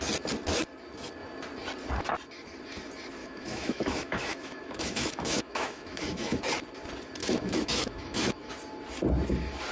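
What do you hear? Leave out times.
Block plane with a walnut body and a Hawk Tools blade chamfering the edges of cedar boards: a quick, irregular run of short scraping strokes as the blade shaves wood, played back sped up.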